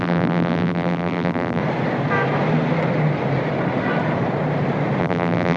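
Street traffic: a steady wash of car engines and tyres as vehicles pass, with two faint short car-horn toots, about two and three and a half seconds in.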